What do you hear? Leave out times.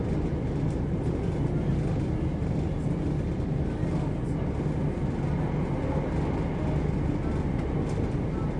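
Steady low drone of a Southern Class 171 Turbostar diesel multiple unit under way, heard from inside the passenger saloon: underfloor diesel engine and running noise, with faint scattered clicks from the wheels and rails.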